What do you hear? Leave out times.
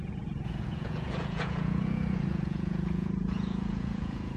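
Express passenger train's coaches rumbling on the rails as the train moves away.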